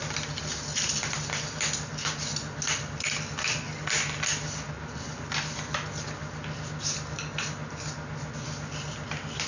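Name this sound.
handling noise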